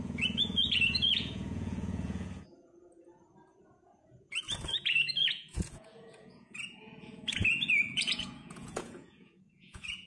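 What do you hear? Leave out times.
Caged ruby-throated bulbul (kutilang emas) singing short whistled phrases in four bursts, with a few sharp knocks between them.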